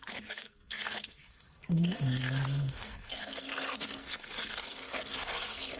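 Gravel and small stones scraping and clinking as hands and a small hand hoe rake through gritty soil, a run of quick irregular scrapes and knocks. A short hum from a voice about one and a half seconds in.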